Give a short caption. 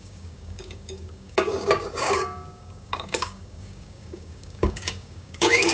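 A spatula scrapes thick chilled pastry cream into a stand mixer's steel bowl, with a few clinks against the metal and a sharp click.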